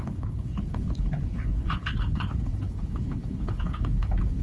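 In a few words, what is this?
clicks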